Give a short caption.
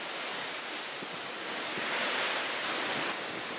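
Wind and the waves of a rough, whitecapped open sea.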